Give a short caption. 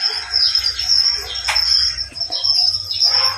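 Outdoor background of birds chirping over a steady, high-pitched insect-like drone.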